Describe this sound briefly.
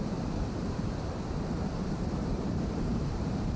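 Surf breaking and washing over shoreline rocks in a steady rush, with wind buffeting the microphone and adding a low rumble.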